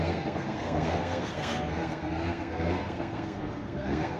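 Truck engines idling in stopped traffic: a steady low rumble.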